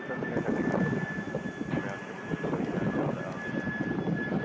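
Twin-engine wide-body jet airliner flying low overhead on approach: a continuous rumbling engine noise with a steady high whine over it.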